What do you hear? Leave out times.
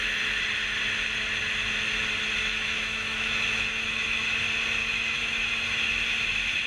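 Sport motorcycle cruising at a steady speed: an even engine note that creeps slowly upward under a constant rush of wind and road noise.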